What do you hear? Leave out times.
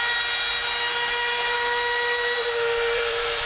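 Handheld trim router running, its whine sagging and wavering in pitch as the bit cuts along the edge of a wooden frame.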